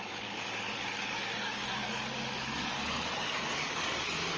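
Small open off-road jeep's engine running under load as it drives through a shallow river and up the bank, its wheels churning and splashing water. The engine note changes about three seconds in, and the sound grows louder throughout.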